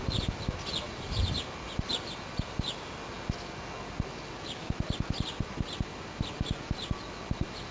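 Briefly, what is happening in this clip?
Small birds chirping in short, repeated high calls, over a rapid, irregular low crackle of clicks that comes and goes in clusters and makes the loudest peaks.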